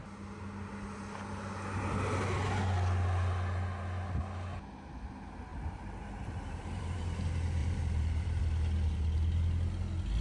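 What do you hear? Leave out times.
1959 Ford Thunderbird's V8 engine running as the car drives past, heard across a few edited shots.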